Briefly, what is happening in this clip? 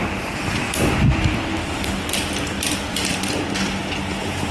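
Plastic packing-strap strips clicking and crackling irregularly as hands bend and tuck them into the rim of a woven basket.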